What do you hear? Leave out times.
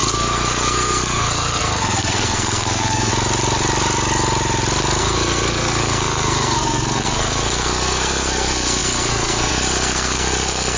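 Motorcycle engine running at low revs while the bike is ridden slowly down a steep, rocky track, with a few brief rises and falls in engine speed.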